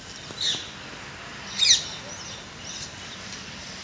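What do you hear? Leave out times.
Birds chirping in short, separate calls over a faint background hiss.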